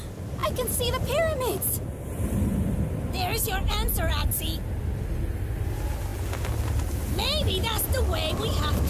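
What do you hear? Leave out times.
Steady low rumble of a sandstorm wind, with characters' wordless cries and exclamations rising and falling over it in several short bursts.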